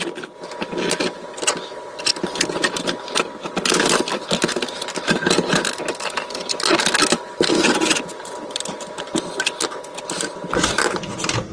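Irregular clicks, taps and scrapes of pry tools and a screwdriver working at the seams of a SlingBox 500 streaming box's case as it is being prised open.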